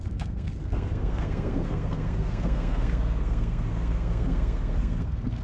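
Small aluminium boat under way: its motor running, water rushing along the hull and wind buffeting the microphone.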